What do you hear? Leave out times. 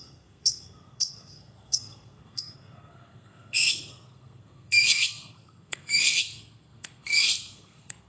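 Caged lovebird calling.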